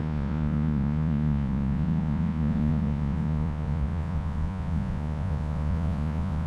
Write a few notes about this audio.
Beside the Imbiss, 2 men with 2 beers. The tiny place is dwarfed by the expanse of big streets, high concrete buildings, derelict multi-story blocks from the DDR and active construction sites. The men chat a little. A cyclist passes close by causing a metal strip on the pavement to crack loudly. A photo shoot with two young models (guys) gorging on pizza in front of a shocking pink paper backdrop is taking place. A perfectly slim assistant in a short yellow dress gazes at her phone. Totally surreal. Siren blaring ambulances speed by often. Trees are regimental in precise rows. The exact opposite of nature.